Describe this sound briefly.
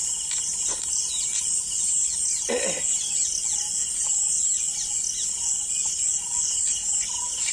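Steady high-pitched chorus of crickets.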